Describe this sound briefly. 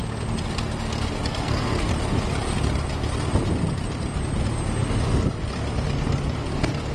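Allis-Chalmers WD45 tractor's engine running steadily while the tractor is driven slowly across pavement.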